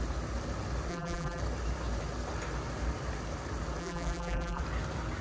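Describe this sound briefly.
Keema masala simmering in a pot on a gas stove over a steady low hum.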